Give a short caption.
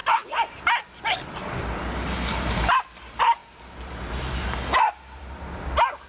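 Young Romanian Mioritic Shepherd dogs barking in quick clusters of short, sharp barks, about five bouts of one to five barks each.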